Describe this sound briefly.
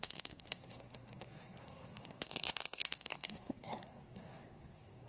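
Chenille-stem-wrapped arms being pushed into a foam-ball body, scraping and crackling against the foam in two short bursts of scratches.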